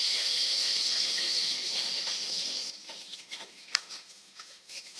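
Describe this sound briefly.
Kitchen tap running into a stainless steel sink.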